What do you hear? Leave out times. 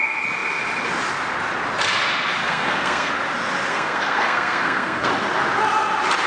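Ice hockey play on a rink: several sharp cracks of sticks and puck hitting boards over a steady wash of skating and arena noise.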